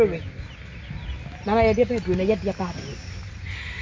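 Speech only: voices talking in two short phrases, one with a sharp rising exclamation, over a steady low background noise.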